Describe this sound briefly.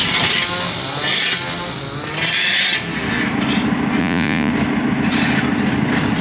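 Rubble clearance: scraping and clattering of bricks and debris in irregular bursts.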